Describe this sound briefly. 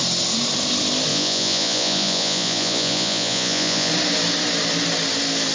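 Twin-turbocharged two-wheel-drive pulling truck's engine running hard at full throttle as it drags the weight sled.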